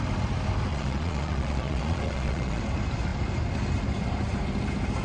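Vintage farm tractor engine running steadily at low speed as the tractor drives slowly past close by, with a deep, even exhaust beat.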